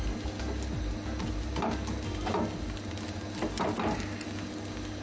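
A slotted spatula knocking against a frying pan, a couple of clatters about two seconds in and a tight cluster around four seconds, over a low steady hum.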